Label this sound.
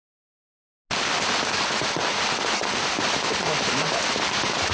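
noise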